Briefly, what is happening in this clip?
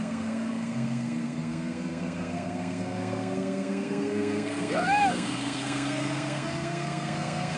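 Rally cars' engines running and revving as they pull away one after another, the pitch rising and falling as each one accelerates past.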